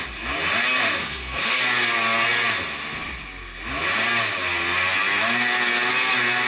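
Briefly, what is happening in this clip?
Kawasaki 750 two-stroke jet-ski engine of a jet boat, revving up and down again and again as the boat works up through rapids, over a steady rush of water.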